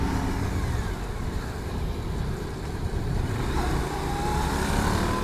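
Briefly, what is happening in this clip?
Vespa scooter engine running under way.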